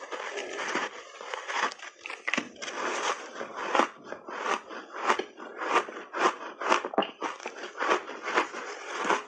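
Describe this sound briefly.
Refrozen block ice, heavily coated in matcha powder, being bitten and crunched between the teeth in big bites.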